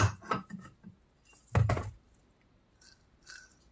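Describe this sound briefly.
Old electric motor of an NS-SH drill press being taken apart with hand tools.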